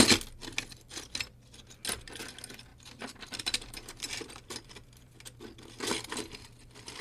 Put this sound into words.
Sound effects > Human sounds and actions
I used a box of broken glass to mimic the sound of someone walking or shuffling through broken glass on a floor. Made in a studio setting
broken, glass, scramble, scrape, shuffle